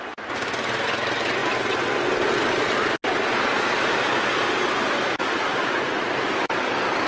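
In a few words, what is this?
traffic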